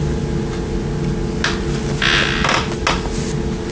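Paperback books being handled: a couple of light taps and a brief rustle as one book is put down and the next picked up, over a steady low room hum.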